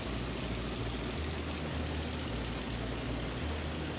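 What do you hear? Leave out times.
Demolition breaker hammering rapidly and continuously at masonry, pausing briefly a few times, over the run of heavy site engines.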